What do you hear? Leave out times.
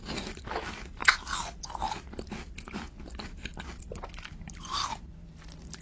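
Close-miked eating of candy and chocolate.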